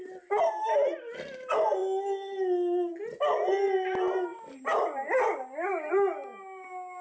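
Black Labrador retriever howling: a series of about four long, drawn-out howls with short breaks between them, the longest wavering up and down in pitch about five seconds in.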